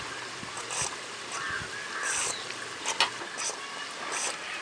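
Sliced onions and green chillies frying in oil in a clay pot: a quiet sizzle with short crackling spits every half second or so and one sharper pop about three seconds in.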